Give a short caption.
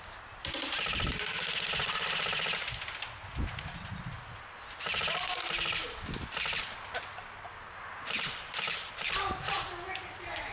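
Airsoft guns firing bursts of rapid shots in several volleys.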